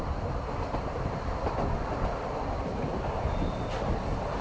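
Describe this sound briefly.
Narrow-gauge steam train running on the rails, heard from inside an open-sided carriage: a steady, loud rumble and rattle of wheels and carriage.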